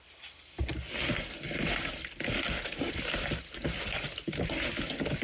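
Gloved hands mixing seasoned raw chicken wings in a plastic bowl: an irregular run of rubbing and knocks that starts suddenly about a second in.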